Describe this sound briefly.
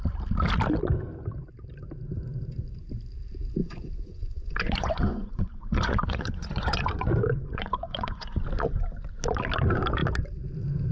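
Sea water sloshing and splashing around a camera riding at the waterline, with muffled gurgling as it dips under the surface, in uneven splashes.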